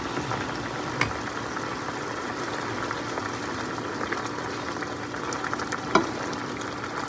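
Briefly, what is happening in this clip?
Mushroom sauce simmering and bubbling in a skillet. A plastic slotted spoon stirs it.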